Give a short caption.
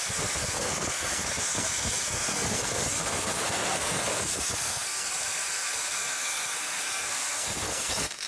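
Portable CNC plasma cutter's torch arc hissing loudly as it cuts steel plate.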